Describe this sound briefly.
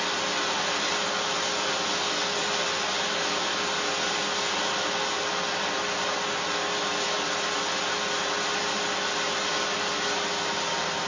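Diesel engine of heavy construction machinery running steadily with a continuous drone.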